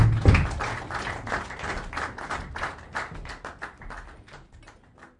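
Theatre audience applauding, with a brief loud burst right at the start; the clapping thins out and dies away near the end.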